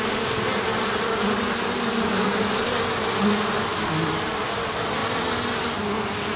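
Honeybees buzzing as they fly among flower heads, a wavering hum that swells and fades. Behind it runs a steady high-pitched trill with short chirps repeating about twice a second.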